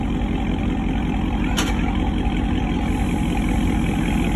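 2020 Dodge Charger Scat Pack's 6.4-litre Hemi V8 idling with its mid-mufflers deleted: a loud, steady, deep exhaust rumble. A single brief click about two seconds in.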